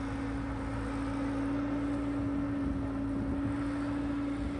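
Tracked hydraulic excavator's diesel engine running steadily under load as it swings and tips a bucket of soil, a constant drone with one steady tone over a low hum.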